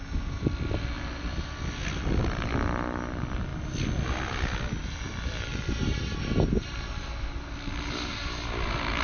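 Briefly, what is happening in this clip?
Electric RC helicopter (MSH Protos Max V2) flying.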